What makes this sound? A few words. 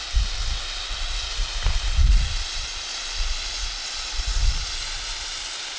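firework fountain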